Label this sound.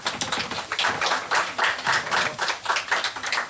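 applause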